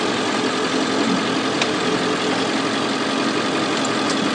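Van's engine idling steadily.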